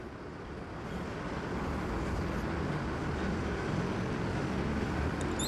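Steady rumbling background noise like distant road traffic, swelling over the first two seconds and then holding level.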